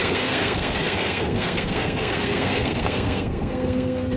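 Grain hopper cars of a freight train rolling slowly past close by, their wheels rumbling and clattering on the rails, with a short steady tone near the end.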